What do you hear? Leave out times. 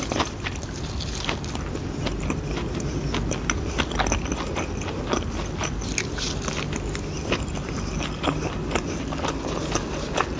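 Close-miked eating: chewing, with many sharp crunchy bites and mouth clicks.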